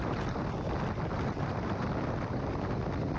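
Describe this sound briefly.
Steady, loud rush of wind buffeting the microphone on a sport motorcycle riding at road speed, with the bike's running noise underneath.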